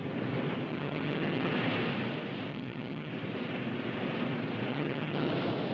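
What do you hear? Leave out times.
Rocket sled's motors running down the test track: a loud, steady rushing roar with no change in pitch.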